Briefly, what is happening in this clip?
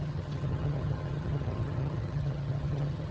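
Steady low rumble of a car's engine and tyres on a snow-covered road, heard from inside the cabin.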